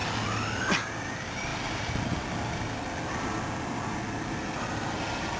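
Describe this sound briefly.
Brushless electric motor of a Jammin X1-CRT RC truggy whining and rising in pitch as the truck accelerates away on a full-throttle speed pass.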